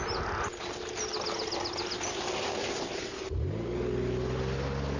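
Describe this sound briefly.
Birds chirping.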